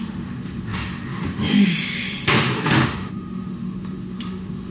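Kitchen cupboard doors being opened and shut: a short scrape just under two seconds in, then two sharp knocks about half a second apart, over a faint steady hum.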